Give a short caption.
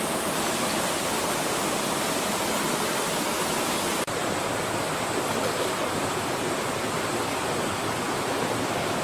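Mountain valley stream flowing, a steady loud rush of water.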